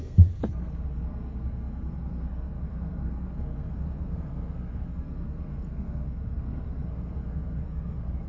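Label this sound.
bus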